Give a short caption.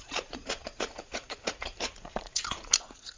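A person chewing and biting food close to the microphone, with many sharp, irregular crunches. A steady low hum sits underneath.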